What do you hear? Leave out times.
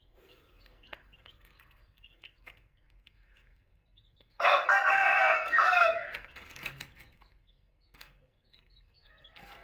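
Young chicks peeping in short, high chirps throughout.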